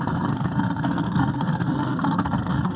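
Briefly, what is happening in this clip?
Twin 555-cubic-inch big-block V8s of a 1987 Fountain 10 Meter go-fast boat running steadily at the dock through CMI through-transom exhausts, with the exhaust cooling water spraying out of the tips.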